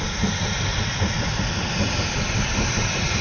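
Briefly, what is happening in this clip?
Steam locomotive hauling wooden carriages passing close by.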